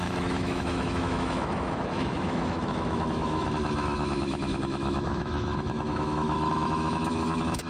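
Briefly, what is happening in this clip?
Race-modified FM-80 two-stroke engine with an expansion-chamber exhaust, on a motorized bicycle, running hard under load. Its revs rise and fall as the throttle and terrain change.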